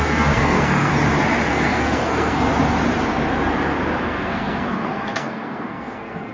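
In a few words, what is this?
vehicle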